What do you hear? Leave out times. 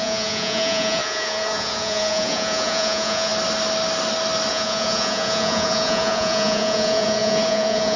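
Corded electric leaf blower running steadily at close range, a rushing of air with a steady whine.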